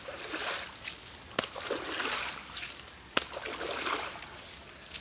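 Water sloshing in about four swishing strokes as a coconut frond is swept through flooded pond water to draw floating coconuts in. Two sharp clicks fall between the strokes.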